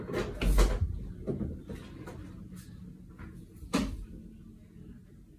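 A few scattered knocks and thumps in a small room: the loudest about half a second in and another about three and a half seconds in, then fading to a faint low hum.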